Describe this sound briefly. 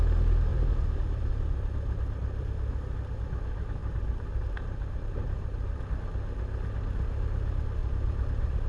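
Cessna 172's piston engine and propeller running at low taxi power.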